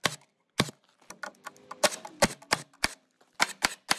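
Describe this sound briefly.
Pneumatic framing nailer firing nails into wooden joists: sharp shots in quick runs with short pauses between.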